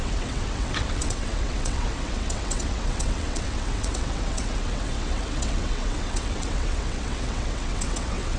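Scattered light clicks of a computer mouse and keyboard, some in quick pairs, over a steady low hum.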